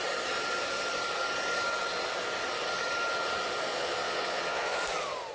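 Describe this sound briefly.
Handheld hair dryer blowing steadily with a constant high motor whine.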